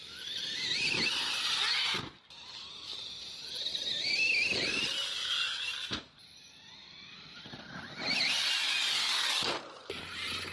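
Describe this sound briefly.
An Axial Yeti XL RC truck's 2200kv Castle brushless motor and drivetrain whining under throttle on a 4S battery, in three long bursts whose high pitch rises and falls with speed, each cutting off suddenly.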